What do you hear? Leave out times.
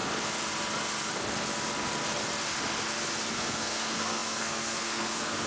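Motorboat engine running steadily at speed while towing a parasail, with the rush of the churning wake and wind buffeting the microphone.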